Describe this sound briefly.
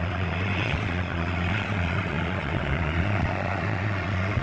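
John Deere Model A two-cylinder tractor engine running hard under load, pulling a weight-transfer sled down a tractor-pull track.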